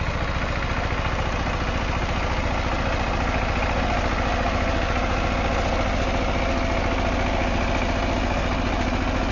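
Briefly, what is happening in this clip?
The 16 hp single-cylinder diesel engine of a two-wheel power tiller (walking tractor) running steadily as it tills a field.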